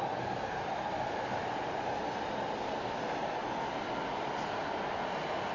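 Steady, loud rushing machine noise that holds unchanged throughout.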